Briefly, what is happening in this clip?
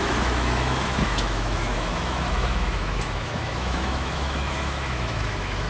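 Jeep Wrangler's diesel engine running at low revs as it crawls over wet rock and loose stones, with the tyres grinding on the rock and a few sharp knocks of stone.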